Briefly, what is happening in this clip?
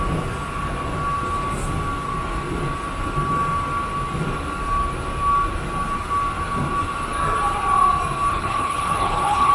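Escalator running upward: a steady low rumble of the moving steps and drive, with a steady high whine over it.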